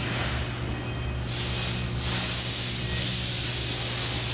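A steady low machine hum with a loud hiss over it that swells twice, briefly about one and a half seconds in and again for the last second and a half.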